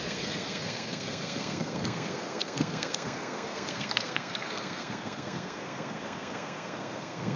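Surf washing on the shore, a steady noise of waves, with light wind on the microphone and a few faint clicks around the middle.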